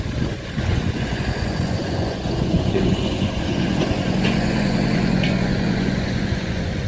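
Eicher truck's diesel engine running steadily as the truck pulls up, its hum growing stronger about three and a half seconds in.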